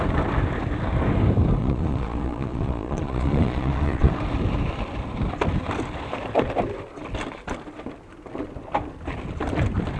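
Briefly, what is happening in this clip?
Specialized Enduro Comp 650b mountain bike riding down a rocky gravel trail: tyres crunching over gravel and rock, with short rattles and knocks from the bike over bumps. Wind rushes over the microphone throughout.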